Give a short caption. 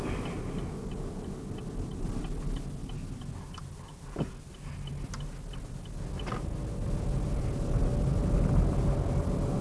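Inside the cabin of a Chevrolet Onix Turbo on the move: a steady low engine and road rumble.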